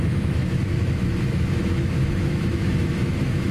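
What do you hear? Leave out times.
Cabin noise of a Boeing 787-8 taxiing: a steady low rumble from its GE GEnx engines at taxi power, with a constant hum over it.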